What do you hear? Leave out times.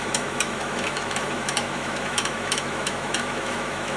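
Irregular small metallic clicks and ticks of a long screwdriver working in the mounting screws of a Mac Pro CPU heatsink, the screws being run in but not yet tightened down, over a faint steady hum.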